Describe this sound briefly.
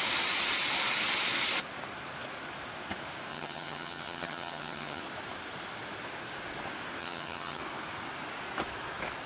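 Water rushing and splashing down the rock cascade of a partly frozen mountain waterfall.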